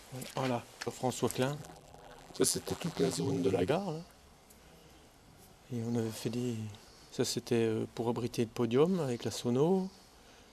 L'association BALLAST - Cornimont, France
L'association BALLAST, créée en 1993, a rendu possible, par de multiples actions, la transformation en Voie Verte de l'ancienne voie ferrée Remiremont-Cornimont dans la vallée de la Moselotte. Devenue réalité en 1999, cette Voie Verte est aujourd'hui gérée par un syndicat intercommunal